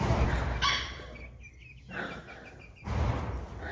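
Chickens and puppies: soft high chirping and a brief squeal about a second in, over two stretches of low rumbling noise.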